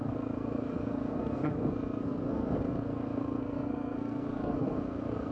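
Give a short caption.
Honda XR650L's single-cylinder four-stroke engine running while the bike is ridden on a gravel road.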